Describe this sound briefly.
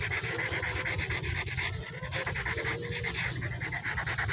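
Colored pencil shading on paper.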